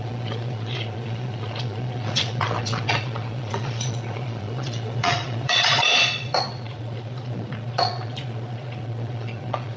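A metal fork clinking against a plate and picking at a cooked crab's shell, in scattered sharp clicks, loudest in a quick cluster about five seconds in. A steady low hum runs underneath.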